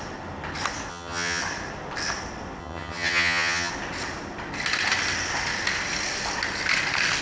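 Small toy RC stunt car's electric motors and gears whirring in short bursts as it drives and spins, with a sharp click about half a second in. The bursts run longer and come closer together over the last three seconds.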